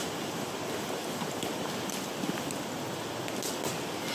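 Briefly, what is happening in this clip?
Wood campfire crackling under a cast iron Dutch oven: scattered sharp pops over a faint steady hiss.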